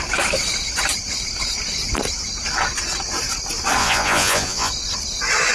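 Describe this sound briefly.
Steady high-pitched chorus of insects, with scattered soft clicks and rustles throughout.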